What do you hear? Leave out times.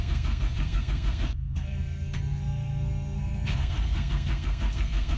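Drift truck's Honda four-cylinder engine being cranked over by the starter in a steady, rhythmic chug without firing.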